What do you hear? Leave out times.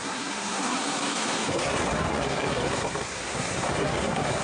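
A few sharp clicks.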